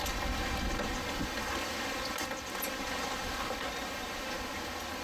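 Sliding doors of a metal storage shed being unlocked at the handle and slid open: a series of sharp clicks and knocks from the latch and door panels, the loudest about two and a half seconds in, over a steady background.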